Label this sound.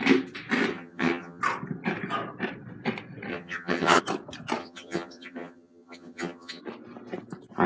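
chewing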